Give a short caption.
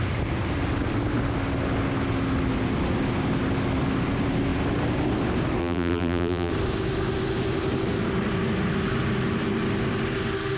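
FPV quadcopter's four Eachine 2507 1800kv brushless motors and propellers whining, recorded on board, over a loud rush of air.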